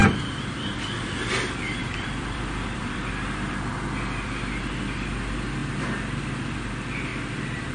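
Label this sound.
clicks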